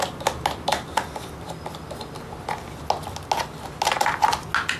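Scattered light clicks and taps of hands working the air cleaner cover off a small two-stroke scooter engine, with a quick run of clicks near the end.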